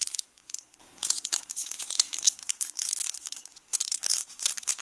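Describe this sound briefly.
Foil-lined wrapper of a 1992 Donruss baseball card pack being torn open by hand, crinkling and crackling.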